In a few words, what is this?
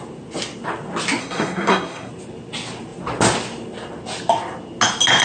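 spoon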